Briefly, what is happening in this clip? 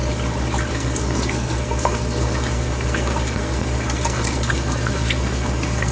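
Aquarium water trickling and bubbling from the tank's filtration and heavy aeration, with many small drips and pops over a steady low hum.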